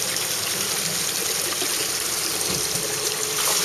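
Steady rush of running, trickling water in a boat's fish holding tank.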